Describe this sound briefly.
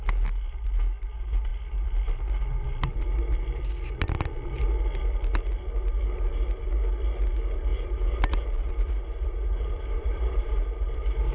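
Wind rumbling steadily on a handlebar-mounted camera's microphone while riding a road bike in city traffic, over tyre and traffic noise. Scattered sharp clicks and knocks are heard throughout.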